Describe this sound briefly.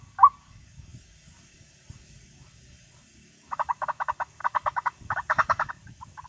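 White-breasted waterhen calls.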